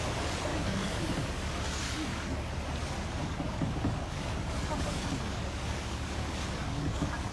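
Wind buffeting the microphone over a choppy sea, with water washing and splashing against the side of a small boat as dolphins break the surface beside it. The sound is a steady rush with a heavy low rumble.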